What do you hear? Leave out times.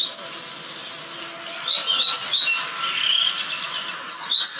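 Small songbirds singing, in repeated short phrases of three or four high notes.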